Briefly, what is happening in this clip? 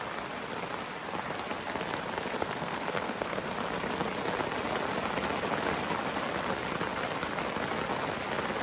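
Heavy rain falling steadily: a dense, even hiss of drops on wet grass and ground.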